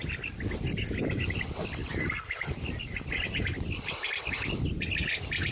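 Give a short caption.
Meadow insects chirping in quick clusters of short high pulses, over a low rumbling noise.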